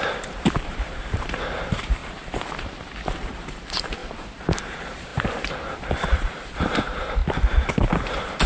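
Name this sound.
footsteps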